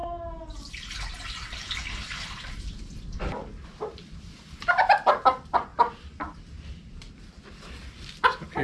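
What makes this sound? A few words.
chicken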